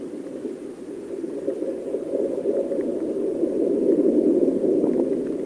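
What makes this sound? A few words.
underwater water flow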